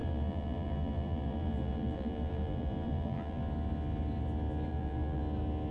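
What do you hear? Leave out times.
Steady cabin noise of an Airbus A320 in the climb after takeoff, heard from inside the cabin: a constant engine drone made of several steady tones over a deep rumble.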